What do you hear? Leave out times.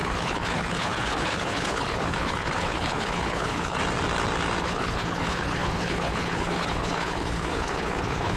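Aircraft engine running steadily on board, a loud constant rush of engine and air noise with a few low steady hums underneath.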